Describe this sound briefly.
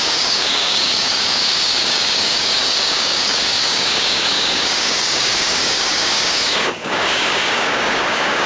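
Heavy hail falling hard, a loud, dense, unbroken clatter of hailstones hitting the ground, vehicles and an overhead canopy.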